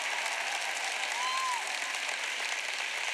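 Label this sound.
applause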